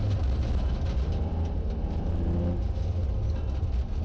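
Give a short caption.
Rally car engine heard from inside the cabin at full stage pace, revving up and dropping back again and again with gear changes and lifts, over a loud low rumble of tyres and body on a snowy road.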